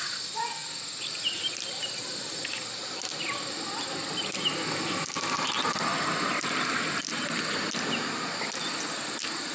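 Irregular sharp clicks of pearls knocking against each other in a hand as they are picked one by one out of a mussel's soft flesh, growing more frequent about halfway through, over soft wet squishing. A steady high whine runs behind.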